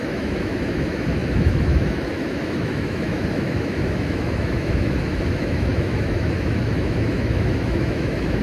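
Steady rush of water pouring from a dam and churning over the rocks below, with a brief louder swell about one and a half seconds in.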